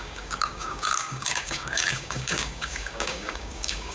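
Close-miked chewing of soy-marinated crab meat, with irregular sharp clicks and wet mouth sounds.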